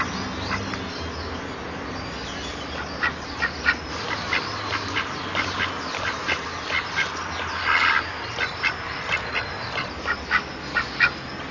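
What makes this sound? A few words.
duck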